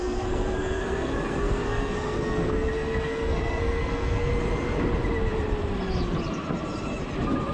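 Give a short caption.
Go-kart engine accelerating hard.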